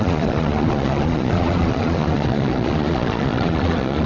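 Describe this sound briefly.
Tugboat under way: a steady engine drone mixed with the churning of propeller wash at the stern, with wind on the microphone.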